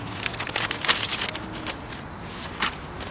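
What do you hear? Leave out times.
Gloved hands scooping and crumbling potting soil into a plastic plant pot: irregular gritty rustles with small crunches and taps.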